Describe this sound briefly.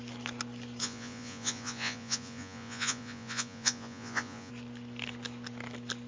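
Screwdriver tightening the back strap screws on a Pietta 1851 Navy revolver: a scatter of light, irregular metallic clicks and small scrapes. A steady low hum runs underneath.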